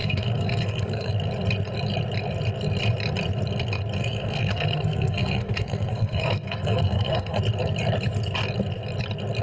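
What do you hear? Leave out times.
Steady wind buffeting and road rumble on a handlebar-mounted action camera on a moving bicycle.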